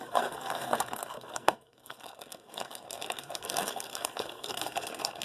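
Crinkling of a foil blind-box bag being handled and worked open in the hands, with a sharp click just under two seconds in and a brief pause after it.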